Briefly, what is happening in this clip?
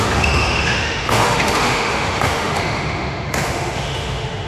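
Badminton rally.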